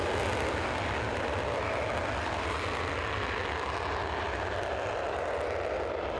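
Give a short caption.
F-35A Lightning II jets' F135 turbofan engines running loud and steady, one jet moving off on its takeoff roll.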